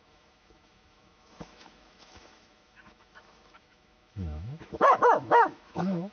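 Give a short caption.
Finnish Spitz barking.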